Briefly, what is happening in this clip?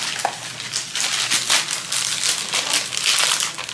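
Plastic poly mailer bag crinkling and crackling as it is pulled and torn open by hand, a continuous run of quick crackles.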